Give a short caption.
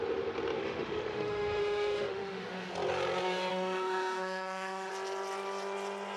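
Historic Formula One cars running at high revs through a corner, two passing one after the other.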